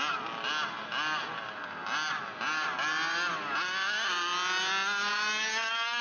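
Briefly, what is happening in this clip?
Two-stroke gas engine of a 1/5-scale HPI Baja 5SC RC truck revving as it is driven.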